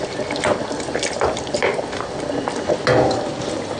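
Wooden spoon stirring a chunky meat and sauerkraut stew in a stainless steel pan: soft wet stirring with a few scattered taps of the spoon on the pan, the sharpest knock near the end.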